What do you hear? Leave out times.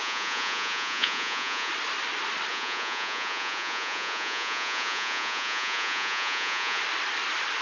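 Steady rushing of a river flowing over stones, an even hiss with no rhythm or pitch.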